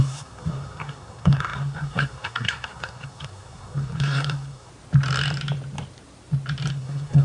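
Tape runner adhesive dispenser laying adhesive along a pencilled line on cardstock: a string of sharp clicks with a couple of short rolling, scraping runs.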